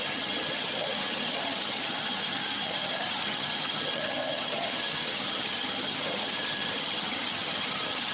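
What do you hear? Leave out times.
Steady hiss of a robotic spray-paint booth, with air flowing and paint atomisers spraying a car body shell. A faint constant high tone runs under it.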